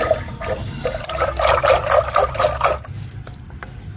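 Liquid pouring and trickling in uneven spurts, dropping to a quieter stretch about three seconds in.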